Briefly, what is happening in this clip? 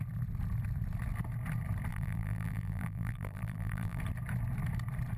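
Steady loud low rumble of a vehicle ridden fast along a leaf-covered dirt trail, with small irregular jolts and rattles.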